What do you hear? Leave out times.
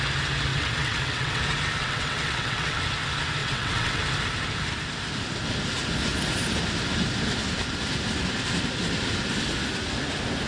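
Regional train heard from an open carriage doorway.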